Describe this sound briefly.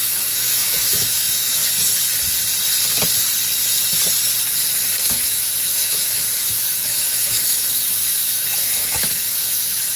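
Kitchen tap running onto hearts-of-palm noodles in a plastic colander in a stainless steel sink.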